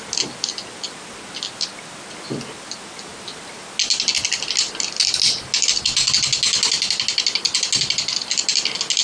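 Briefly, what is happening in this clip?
Fast, dry clicking and ticking from fly-tying tools worked at the vise while a salmon fly is tied.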